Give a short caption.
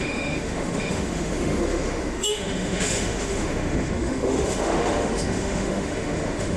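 Forklift engine running steadily under the operator's seat.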